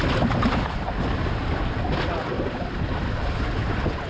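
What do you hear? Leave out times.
Wind buffeting the microphone over the steady rush of water and a boat at sea, with a few brief knocks.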